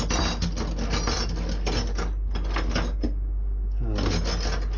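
Steel spanners clinking and scraping against one another as a hand rummages through a heap of them, a rapid string of metal clinks with a short lull about three seconds in.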